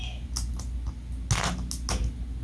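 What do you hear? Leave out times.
Plastic crackling and clicking as fingers pick at and peel the label of a 5 Surprise Mini Brands plastic capsule ball.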